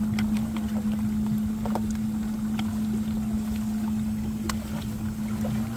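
Steady hum of the DIY cooler live well's 12 V pumps running, a bilge pump circulating the water and an air pump bubbling it, with the foamy water churning in the cooler and a few faint ticks.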